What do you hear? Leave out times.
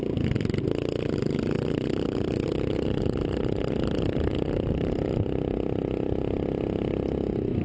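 Small mini-bike engine racing close up from the rider's helmet, its pitch climbing and dropping again and again as the throttle is opened and closed through the track's straights and turns.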